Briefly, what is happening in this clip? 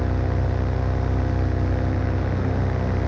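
Paramotor engine and propeller running steadily in flight, a constant drone with no change in speed.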